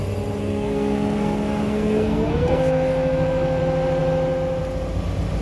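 Kato mobile crane's diesel engine running steadily, then rising in pitch about two and a half seconds in and holding at higher revs as the hoist winch takes in the wire rope under load, heard from inside the cab.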